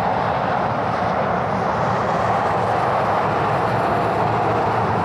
Soundscapes > Urban
Cars and trucks passing by on a wet highway. Low to moderate traffic.